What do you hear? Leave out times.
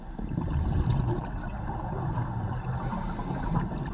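Scuba regulator breathing picked up underwater.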